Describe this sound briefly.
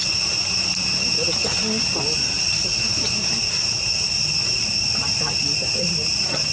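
Insects in the surrounding forest giving a steady, high-pitched drone, with a few faint short clicks and chirps over it.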